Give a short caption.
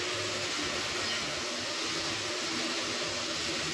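Steady machine hiss with a faint low hum in a steel fabrication shop, unchanging in level.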